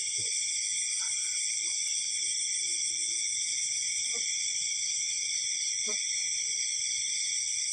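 Night insect chorus: crickets trilling steadily in several high-pitched bands at once, with a few faint scattered taps.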